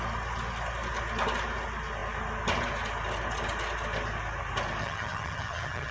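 Bucyrus dragline's engine running steadily with a low hum, broken by four short sharp knocks, the loudest near the end.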